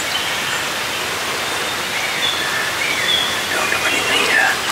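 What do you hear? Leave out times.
Outdoor spring ambience: small birds chirping off and on over a steady background hiss.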